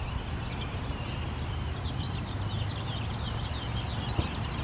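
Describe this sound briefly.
Songbirds chirping over a steady low rumble of trackside background noise.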